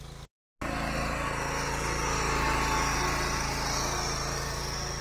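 Small air-cooled petrol engine of a power tiller running steadily under load as it tills soil. The sound drops out for a moment about half a second in, then carries on, growing a little louder in the middle.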